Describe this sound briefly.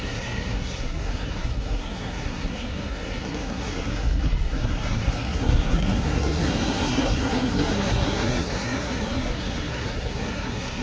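Container freight train wagons rolling past on the rails.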